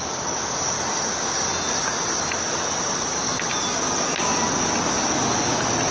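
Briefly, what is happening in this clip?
Steady, high-pitched insect chorus over a low background hum of distant traffic, with a few faint clicks.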